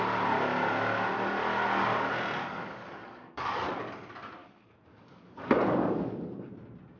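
Corded reciprocating saw cutting through the truck bed's rusty sheet steel, running steadily until about two and a half seconds in and then winding down. Then three sharp metal clanks, a couple of seconds apart, as the cut sheet metal is handled.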